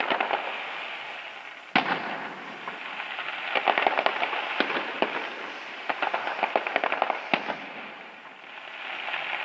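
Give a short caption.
Fireworks display.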